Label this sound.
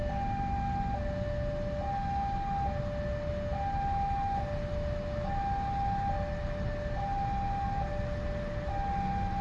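crossing alarm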